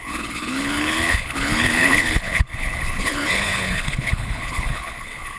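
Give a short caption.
Dirt bike engine being ridden hard, revving up and easing off several times as the rider works the throttle and gears, with wind buffeting and rumble on the chest-mounted camera's microphone.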